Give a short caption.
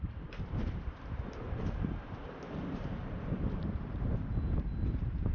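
Low wind noise buffeting the microphone of a bicycle-mounted action camera while riding.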